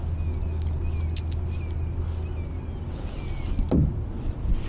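Handling noise from a kayak-mounted camera: a steady low rumble with a few light clicks, and one sharp knock with a dull thump about four seconds in as the camera is moved against the plastic kayak.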